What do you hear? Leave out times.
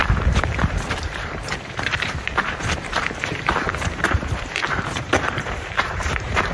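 A hiker's footsteps walking steadily along a trail, each step a short crunch.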